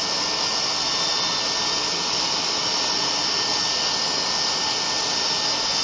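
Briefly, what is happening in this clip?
Shop vac running steadily with a high motor whine, vacuuming soot out of a pellet stove.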